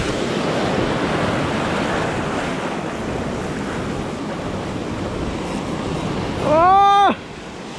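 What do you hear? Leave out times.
Ocean surf washing and breaking over shoreline rocks, with wind on the microphone.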